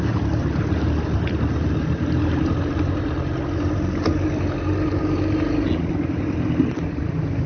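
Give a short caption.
Small boat's motor running steadily under way, with the rush of water and wind against the hull.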